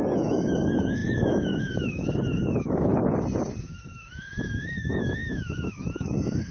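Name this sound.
wind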